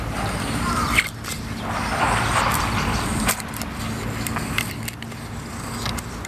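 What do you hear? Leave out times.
Knife splitting thin kindling sticks: several sharp wooden cracks.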